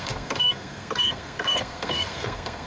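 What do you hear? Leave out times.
Dashboard navigation unit of a 2004 Mazda RX-8 beeping as its buttons are pressed: six short, high, even beeps, each with a plastic button click, and a few more clicks between them.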